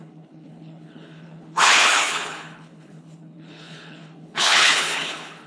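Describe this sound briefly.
A man's loud, breathy blows of air in a vocal warm-up.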